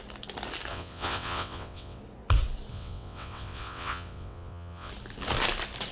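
Crinkling and tearing of a trading-card pack wrapper being ripped open and pulled off the cards. About two and a half seconds in comes a single sharp knock, then softer rustling as the cards are handled.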